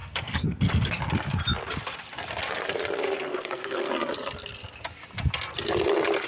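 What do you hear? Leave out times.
Cast-iron village hand pump worked by its lever handle, knocking with the strokes, as water gushes out and fills a plastic bucket.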